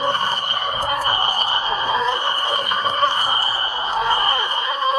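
Building fire alarm in activation: a whoop tone rising over about two seconds, repeating in overlapping waves, over a steady high-pitched tone that cuts out briefly every couple of seconds.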